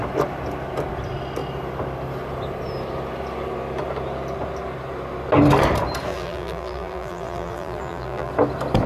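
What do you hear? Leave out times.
Diesel excavator running steadily while its bucket strikes a concrete silo, giving repeated bangs and cracks of breaking concrete, in clusters.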